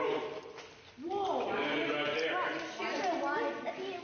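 Several people's voices talking, with no clear words, and a brief lull about a second in.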